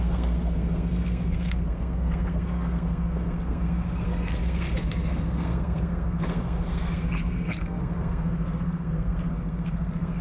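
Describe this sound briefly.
Steady low hum of a running motor, with scattered sharp clicks and ticks over it.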